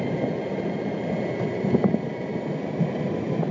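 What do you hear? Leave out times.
Dual-motor electric skateboard riding at speed on asphalt: its wheels roll with a steady rumble and its motors give a thin whine that drifts slightly in pitch. A few sharp clicks come from bumps in the road surface.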